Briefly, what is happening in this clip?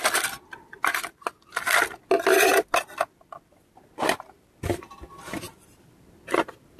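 Metal camping pots and lids clinking and scraping as they are handled and unpacked from a nested cookware set.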